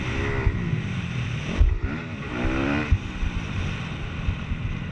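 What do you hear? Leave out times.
Motocross dirt bike engine, heard from a helmet-mounted camera, revving up and falling back again and again as the rider works the throttle along the track. There are a few sharp knocks along the way.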